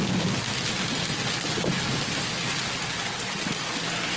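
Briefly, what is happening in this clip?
Heavy rain pattering on a car's windshield and roof, heard from inside the car, with many scattered drop ticks over a steady hiss and a low rumble underneath. The sound cuts out briefly a few times.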